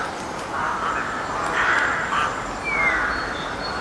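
Crows cawing repeatedly, a string of short calls, with a small bird giving a brief falling note about three seconds in.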